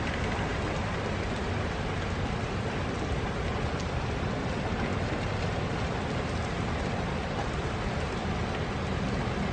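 Steady rain from a tropical storm rain band falling: an even hiss with faint scattered drop ticks.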